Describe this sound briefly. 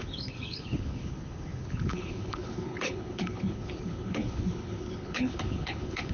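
A knife beating raw eggs in a stainless steel bowl.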